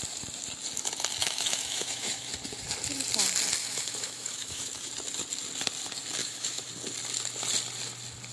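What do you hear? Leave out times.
Plastic packaging crinkling and rustling as black plastic wrap is pulled off a parcel by hand.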